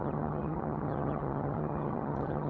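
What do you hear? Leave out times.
Steady outdoor background hiss and low rumble, with a few faint scattered ticks.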